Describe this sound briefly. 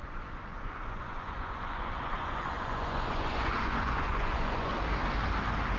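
Road traffic: cars passing one after another.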